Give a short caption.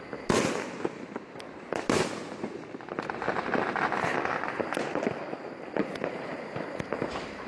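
Aerial fireworks going off: sharp bangs of bursting shells at irregular intervals.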